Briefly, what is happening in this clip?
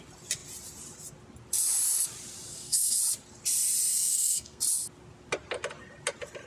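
Aerosol spray can hissing in five bursts.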